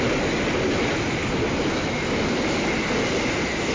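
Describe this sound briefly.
A CC206 diesel-electric locomotive and its passenger carriages pass close at speed.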